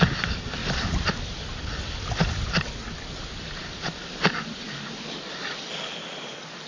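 Choppy sea sloshing and splashing around a sea kayak in breaking surf among rocks, with sharp slaps of water against the boat and paddle every second or so. A low wind rumble on the microphone dies away about two and a half seconds in.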